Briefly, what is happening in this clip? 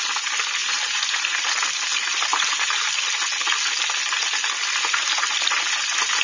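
Battered oysters deep-frying in oil heated to about 375°F: a steady sizzle with constant fine crackling.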